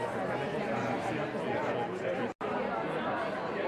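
Crowd chatter: many people talking at once, no single voice standing out. The sound drops out completely for an instant about two-thirds of the way through, then the chatter carries on.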